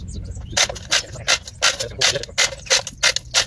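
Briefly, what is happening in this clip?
Manual chain block being hauled to pull a holly stump under load.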